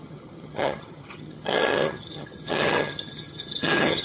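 A cat's paw splashing and slapping the water in a ceramic drinking bowl, four splashes about a second apart.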